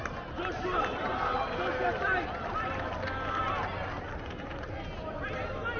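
Many overlapping voices of players and spectators calling out at once on a soccer field, none standing out, over a steady low hum.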